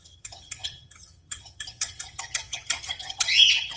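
Fork whisking liquid in a glass measuring cup, its tines clicking quickly against the glass, about four or five clicks a second. Near the end a bird squawks once, loud and short.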